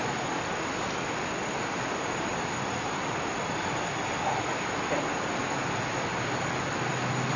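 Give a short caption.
Steady outdoor background hiss with a constant high-pitched insect drone, as from crickets or cicadas in the trees.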